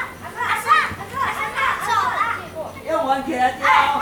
蕃薯村, Shueilin Township - firecrackers
Kids playing firecrackers, Traditional New Year, Zoom H6 M/S
Shuilin Township, 雲151鄉道, 31 January 2014